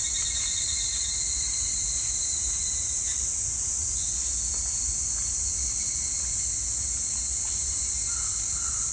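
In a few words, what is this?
cicada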